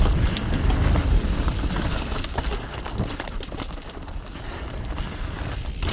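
Mountain bike ride down a dirt trail, heard from a camera on the bike or rider: a steady rumble of wind on the microphone and tyres on dirt, with the bike rattling and scattered sharp clicks and knocks as it rolls over roots and rocks. It is a little quieter around the middle.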